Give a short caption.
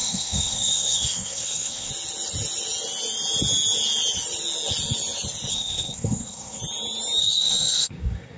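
Handheld rotary tool with an abrasive wheel running against a rusty steel cleaver blade, grinding off the rust. It makes a steady high whine whose pitch rises and falls repeatedly.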